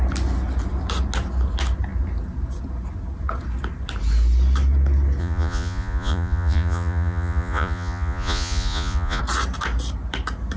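Wooden spoon scraping and clicking against a plastic cup of chocolate mousse, in scattered short strokes with a low rumble underneath.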